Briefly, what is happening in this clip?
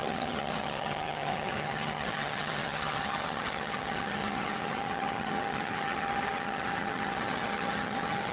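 Several Steyr heavy dump trucks driving in a line, their diesel engines running with a steady drone.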